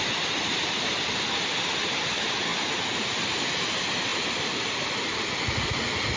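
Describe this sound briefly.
Tall waterfall's steady rush of falling water, an even unbroken noise.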